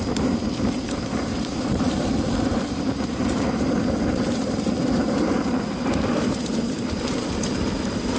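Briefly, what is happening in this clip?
Butane torch flame hissing steadily as it sears pork belly over a charcoal grill, with crackling.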